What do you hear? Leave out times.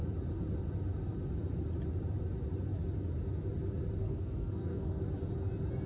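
Steady cabin noise of a jet airliner in flight: the even rush and hum of the engines and airflow.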